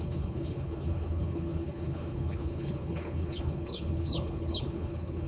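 Newly hatched chick peeping inside a Hovabator 1588 incubator: a quick run of about five short, high peeps, each falling in pitch, starting a little past halfway, over the incubator's steady hum.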